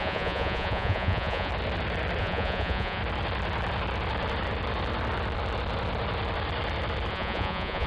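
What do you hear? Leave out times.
Antonov An-2 biplane's nine-cylinder radial engine running steadily, loud and unchanging.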